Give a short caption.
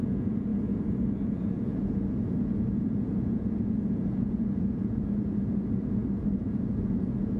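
Steady cabin noise of an Airbus A320 in flight, heard inside the cabin by the wing: a constant engine drone with airflow rush, unchanging throughout.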